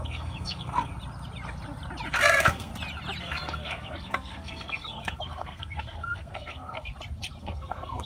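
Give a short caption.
A flock of chickens and roosters clucking continuously as they peck at scattered grain.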